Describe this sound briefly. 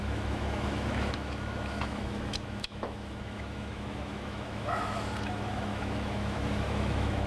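Steady low machine hum.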